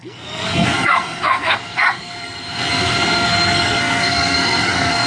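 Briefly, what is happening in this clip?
Shih Tzu puppy barking and yipping in short clusters at a running vacuum cleaner's nozzle.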